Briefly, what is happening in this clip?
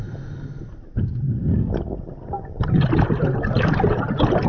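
Scuba diver breathing through an open-circuit regulator.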